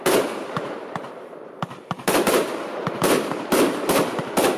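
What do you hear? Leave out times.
Lesli 'The Undertaker' compound firework battery firing.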